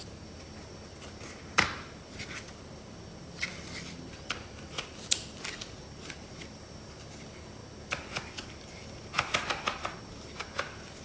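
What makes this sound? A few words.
plastic packaging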